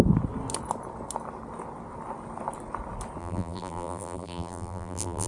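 E-bike rolling along a gravel path: a steady low rumble of the tyres and riding noise, with scattered sharp ticks and a brief louder burst right at the start.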